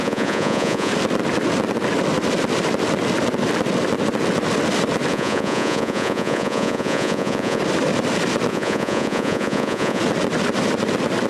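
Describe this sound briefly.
Fireworks display: a dense, unbroken crackle of many small bursting stars, steady in loudness, with no single big bang standing out.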